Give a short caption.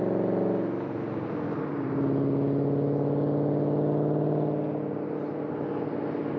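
Supercharged V8 of a 2010 Shelby GT500.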